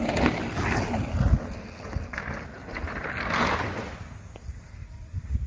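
Canyon Spectral 29 mountain bike rolling along a dirt trail: tyre noise and knocks and rattles from the bike over the ground, with wind rushing on the microphone. The noise swells and fades and is quieter near the end.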